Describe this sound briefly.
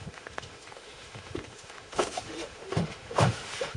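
Water lapping against the hull of a small boat, with scattered clicks and knocks and a few short bursts of voice.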